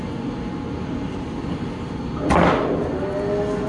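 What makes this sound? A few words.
meat on cutting board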